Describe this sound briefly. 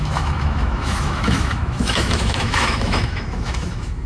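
Headliner fabric and its bows being handled: soft rustling with a few light clicks and scrapes.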